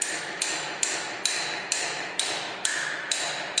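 Steel hammer striking an old steel spanner wrench on a surface grinder's wheel flange: a steady run of sharp, ringing blows, about two and a half a second. The blows are breaking loose a left-hand threaded flange that was jammed over-tight when the grinding wheel was violently stopped in a crash.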